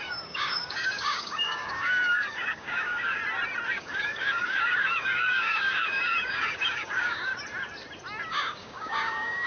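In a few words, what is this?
gull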